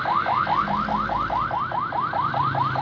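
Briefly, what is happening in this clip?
Vehicle siren in a fast yelp.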